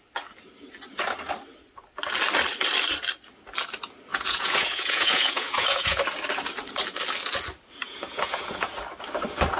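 Plastic bags of small accessory parts crinkling and rustling as they are handled and set down on a table, with light clicks of the hard parts inside. It starts about two seconds in and dies down near the end.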